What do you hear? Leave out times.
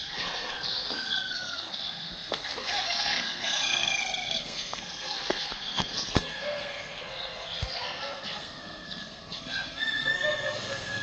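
Roosters crowing among the overlapping calls of other birds.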